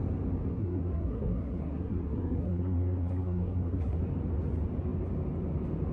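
Car ferry's engine machinery droning steadily, a loud constant low hum under a broad rumble.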